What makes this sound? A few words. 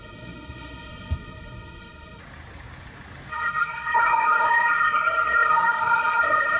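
police siren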